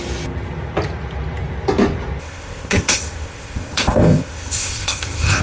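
A handful of light knocks and clinks at uneven intervals: a ladle tapping the metal pot while nigari is stirred into soy milk for tofu, and a small plastic bottle set down on the counter. The loudest knock comes about three and a half seconds in.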